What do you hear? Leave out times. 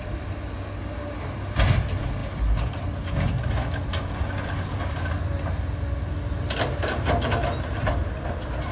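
A string of loaded gondola rail cars rolling slowly.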